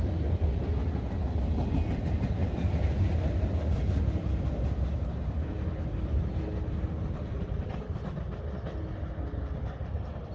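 Freight train cars rolling past with their wheels clacking over the track. The sound eases off slightly in the second half as the end of the train goes by.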